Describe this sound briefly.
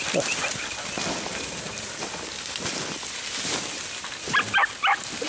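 Andalusian podencos (hunting hounds) yelping in short, high calls as they work the field.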